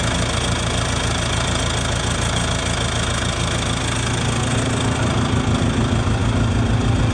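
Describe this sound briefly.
Aircraft towing tug's engine idling steadily.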